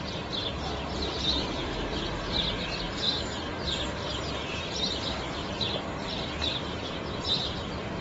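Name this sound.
bird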